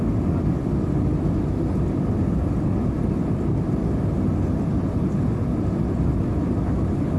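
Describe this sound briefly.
Steady cabin noise inside an Airbus A320-232 on approach: the even rush of air past the fuselage mixed with the hum of its IAE V2500 turbofan engines.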